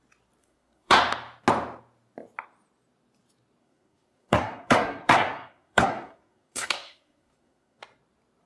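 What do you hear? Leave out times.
A steel hollow hole punch being struck with a mallet to punch holes through leather: a dozen or so sharp strikes with a short metallic ring, in three bursts.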